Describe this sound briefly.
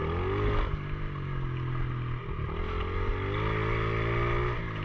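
A pit bike's small single-cylinder engine being ridden, its pitch rising and falling again and again as the throttle is opened and closed.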